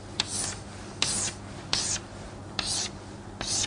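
Chalk drawing straight lines on a chalkboard: about five strokes, each a tap of the chalk followed by a short scratchy hiss, over a low steady hum.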